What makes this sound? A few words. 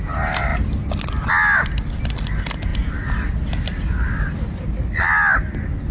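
crow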